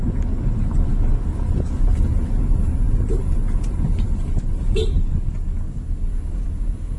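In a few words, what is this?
vehicle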